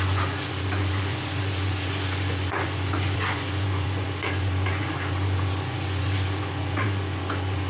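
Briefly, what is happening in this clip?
Wooden spatula stirring mushrooms in a thick sauce in a nonstick kadhai, scraping and now and then knocking against the pan over a low sizzle.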